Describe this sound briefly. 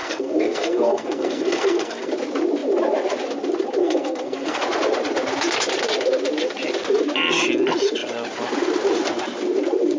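Many racing pigeons cooing continuously in a loft, a dense, overlapping murmur, with scattered clicks and rustles as a bird is handled.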